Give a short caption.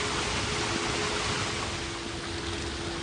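A steady rushing noise over a constant hum.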